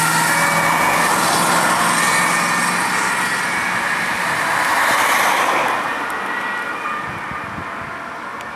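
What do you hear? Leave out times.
Ambulance siren sounding on an urgent run.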